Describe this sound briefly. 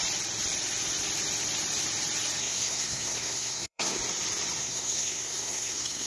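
Waste-clothing recycling machines running: the fibre-opening machines and their fibre-conveying fans make a steady rushing hiss.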